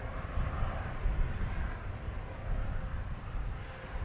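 Bombardier Global 6000 business jet's engines running, a steady jet rumble with a faint thin whine, easing off slightly near the end.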